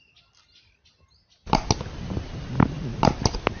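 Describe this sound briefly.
A faint, long, slightly falling whistled bird note over near silence.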